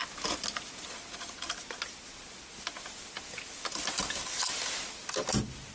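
Small metal clicks and light knocks as steel clamps and T-bolts are handled and adjusted on a milling pallet made from a lathe cross-slide, with two heavier knocks about five seconds in.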